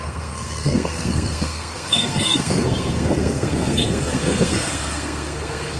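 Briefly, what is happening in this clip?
Farm tractors, John Deeres and a New Holland, driving past one after another, their diesel engines getting louder and fading as each one passes.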